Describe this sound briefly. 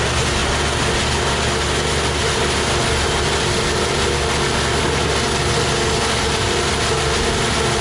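Başak 2075 Plus tractor running steadily under load while powering an Elibol small square baler picking up straw: a continuous engine drone mixed with the baler's working noise.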